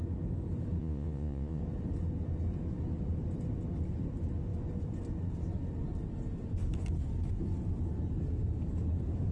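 Airliner cabin noise during landing: a loud, steady low rumble of the engines and airflow with a faint steady hum, growing louder with rattling from about six seconds in as the plane is on the runway.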